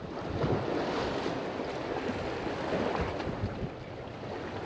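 Small waves washing and splashing over jetty rocks in a steady rush that eases briefly about four seconds in.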